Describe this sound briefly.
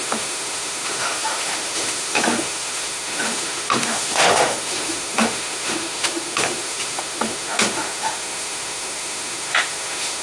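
Beef tripe and vegetables sizzling in a nonstick wok while a wooden spatula stirs them, scraping and knocking against the pan.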